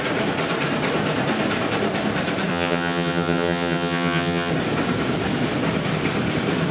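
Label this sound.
train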